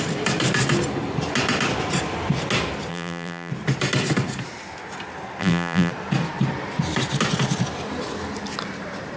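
Tissue paper scrubbing dried, rubbery thermal paste off a graphics card cooler's copper cold plate with isopropyl alcohol, with many irregular light clicks and taps against the cooler. The clicking thins out for the last second or so.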